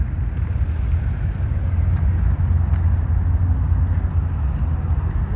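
Low, steady rumble of distant jet airliner engines, mixed with wind on the microphone.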